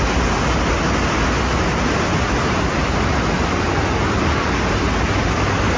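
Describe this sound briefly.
Ocean surf as a steady, even rush of noise, with no separate waves rising or breaking.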